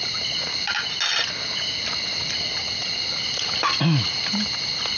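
Steady high-pitched chirring of insects, with a few sharp clinks of spoons on dishes about a second in and a brief voice sound near four seconds in.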